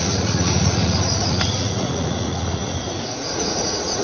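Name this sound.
insects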